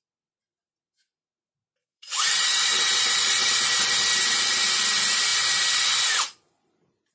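Cordless drill spinning up and running at a steady speed for about four seconds as it bores into a plywood baseboard support, then winding down. The motor's whine rises as it starts and falls as it stops.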